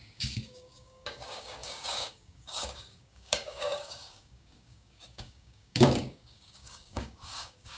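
Mini batbout flatbreads being handled and flipped on a non-stick griddle plate: irregular soft taps, rubs and short scrapes of dough and fingers against the plate, with one louder knock about six seconds in.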